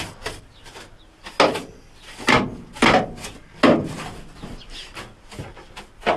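Wire brush scrubbing the bare sheet-metal inside a van, with about five loud, sharp scraping knocks as the brush strikes the panels.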